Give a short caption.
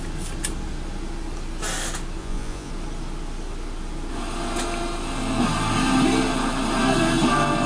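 Static hiss from the 1974 Zenith F472 W3 clock radio's speaker as it is tuned between stations, with scattered sharp crackles and brief fragments of broadcast sound.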